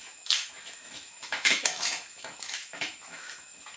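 Greyhound gnawing a dried pig's ear: a handful of faint, irregular crunches and cracks as its teeth work the hard chew.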